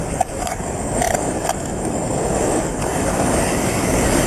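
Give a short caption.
Wind rushing over the microphone of a pole-mounted camera in flight under a tandem paraglider, a steady loud buffeting noise.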